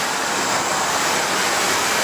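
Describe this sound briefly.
A 2.5 m × 1.3 m UV flatbed printer running mid-print: the steady mechanical whir and hiss of its moving print-head carriage and machine fans.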